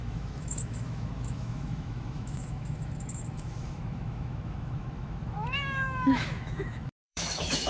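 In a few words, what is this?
cat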